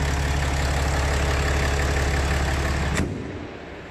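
6.7-litre Cummins inline-six turbo-diesel in a 2018 Ram 2500, idling steadily and smoothly, then cut off suddenly with a click about three seconds in.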